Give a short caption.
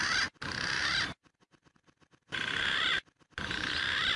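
Green pigeon (punai) calls played as a bird-trapping lure: about ten short bursts of calling, each cut off sharply into dead silence.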